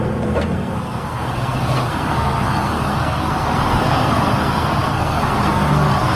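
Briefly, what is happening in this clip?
A motor vehicle engine running steadily at low revs, its pitch shifting slightly now and then.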